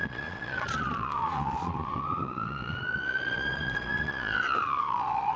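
Emergency vehicle siren wailing: its pitch drops quickly, then climbs slowly back up, twice over, above a low rumble of street traffic.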